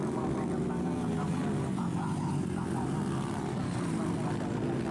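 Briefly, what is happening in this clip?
Dirt bike engines revving up and falling back over and over as the riders work the throttle and shift through the track's turns and jumps.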